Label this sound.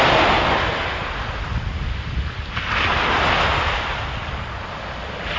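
ocean waves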